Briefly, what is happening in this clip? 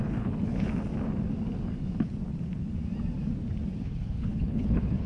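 Wind buffeting the camera microphone on an open boat at sea, a steady low rumble.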